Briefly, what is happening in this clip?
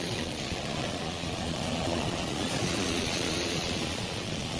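Small surf on the Sea of Azov breaking and washing up a shell beach, a steady hiss of waves, with wind noise on the microphone.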